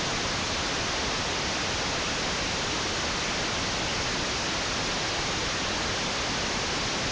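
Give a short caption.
Loud, steady static hiss from the webcam's audio, unchanging throughout, with no voice or singing showing through it.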